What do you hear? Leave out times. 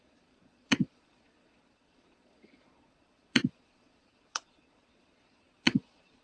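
Computer mouse clicking.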